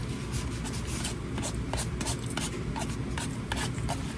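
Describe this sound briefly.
Eating sounds: a fork scraping and clicking in a bowl of pasta.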